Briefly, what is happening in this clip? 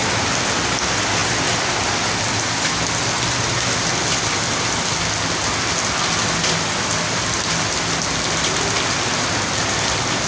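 Heavy rain falling steadily and splashing onto a wet, puddled street.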